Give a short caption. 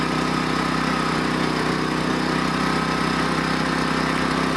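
Champion 3400 dual fuel inverter generator running steadily on gasoline. It starts on gas now that it has a charged battery.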